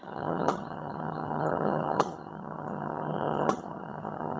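Tip of a walking stick tapping on a hard tiled floor three times, evenly about a second and a half apart, over a steady background hiss.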